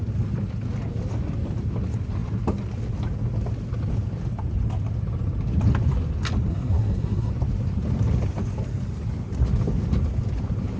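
Cabin noise of a vehicle driving slowly over a rough dirt track: a steady low engine and tyre rumble with scattered small knocks and rattles as it bumps over the ruts.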